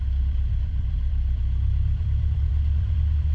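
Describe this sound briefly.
Single-engine piston airplane's engine and propeller running at low taxi power: a steady low drone with small changes in power.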